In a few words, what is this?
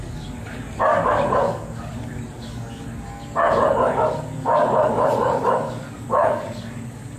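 dog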